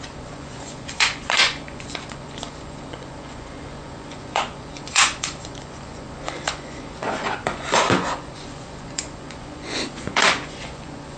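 Sharp clicks and snaps of an ASUS ZenFone 3's parts, a few seconds apart, as the phone is handled and prised apart by hand. A short run of scraping and clicking comes a little past the middle.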